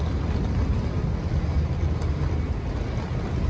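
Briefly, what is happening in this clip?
Steady outdoor traffic noise: a continuous low rumble with a hiss over it.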